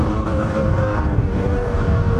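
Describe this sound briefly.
Yamaha YZ250 two-stroke single-cylinder dirt bike engine running hard at speed, heard from on the bike.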